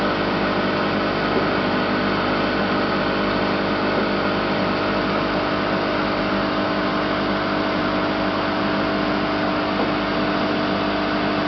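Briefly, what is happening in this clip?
Steady electrical hum made of several held tones over a faint hiss.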